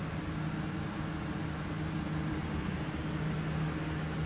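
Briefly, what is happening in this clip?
ABA plastic film blowing machine running.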